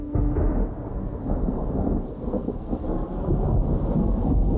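Heavy rain with a continuous low rumble of thunder.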